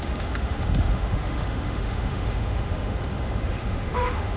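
Wind rumbling on the microphone over city road traffic, with a brief pitched tone about four seconds in.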